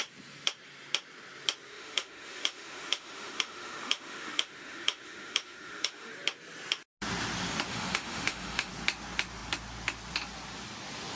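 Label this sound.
hammer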